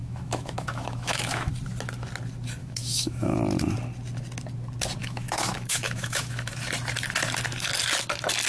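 A small cardboard blind box being slit with a box cutter and its flap torn open by hand: crinkling, tearing and clicking cardboard, busiest in the second half, over a steady low hum.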